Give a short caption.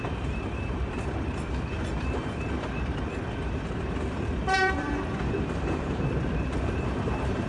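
Class 101 diesel multiple unit running along the line, its wheels clicking over rail joints. After a cut, the running noise is louder and its two-tone horn sounds.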